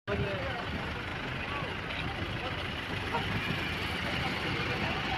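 Steady road traffic noise beside a highway, a vehicle running close by, with indistinct voices of people nearby. It begins after a split second of silence.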